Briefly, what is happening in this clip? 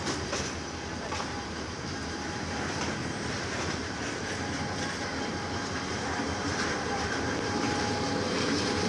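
Bangladesh Railway intercity passenger train passing close by: the coaches roll over the rails with a steady rumble and clatter.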